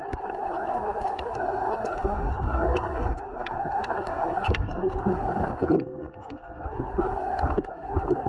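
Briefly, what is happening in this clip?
Underwater sound picked up by a camera in a waterproof housing.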